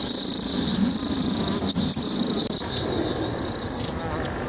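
A cricket stridulating in high-pitched trills, each under a second long, three in a row, then a pause and one shorter trill near the end.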